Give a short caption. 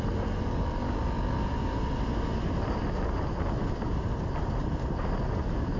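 Honda CRF motorcycle engine running steadily under way.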